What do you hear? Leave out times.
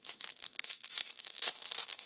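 Foil wrapper of a Topps baseball card pack crinkling and tearing as it is ripped open by hand.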